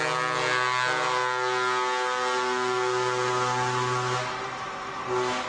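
Several truck air horns blowing long, held chords together; they die down about four and a half seconds in, and another horn starts near the end.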